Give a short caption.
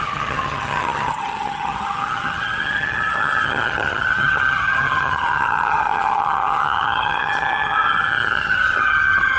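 Emergency-vehicle sirens wailing, at least two overlapping, each sweeping up and down in pitch.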